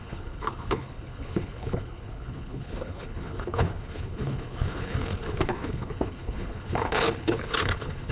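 Handling noise from work on an engine's intake: scattered clicks and taps of a screwdriver and hands against the plastic and rubber of the intake boot. A short run of scraping and rustling about six and a half seconds in.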